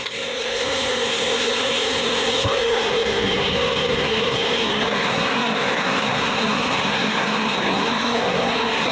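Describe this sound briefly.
Ridgid Octane 18V brushless cordless jigsaw sawing through a pressure-treated 2x6 at its highest orbital action and speed, giving a loud, rough cutting sound.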